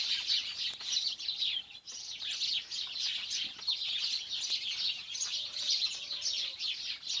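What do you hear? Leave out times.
A dense, continuous chorus of many small birds chirping, made of rapid overlapping chirps.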